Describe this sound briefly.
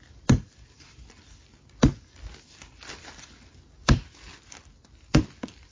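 A digging tool's blade chopping into dry, stony soil to dig out a wild yam tuber.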